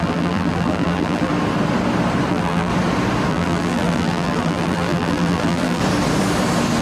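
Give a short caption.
500 series Shinkansen train pulling out of a station platform and gathering speed.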